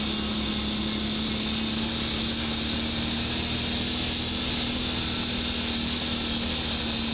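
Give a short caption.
Quad (ATV) engine running steadily under way.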